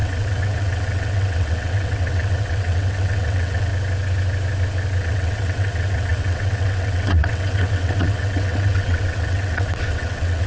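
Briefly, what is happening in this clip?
Four-wheel-drive vehicle's engine idling steadily, heard from inside the cab.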